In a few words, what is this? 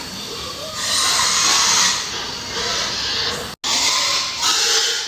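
pig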